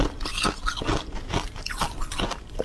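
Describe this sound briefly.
Close-up crunching and chewing of ice: bites of a hard, hollow frozen ice ball's shell and the fluffy frost crystals grown inside it, in quick crackling crunches.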